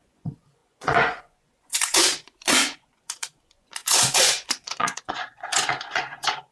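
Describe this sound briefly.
Adhesive tape being peeled off its roll in a series of short ripping pulls, five or so bursts, with a few light knocks and clicks of the rolls being handled in between.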